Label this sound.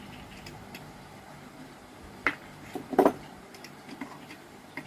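hand tools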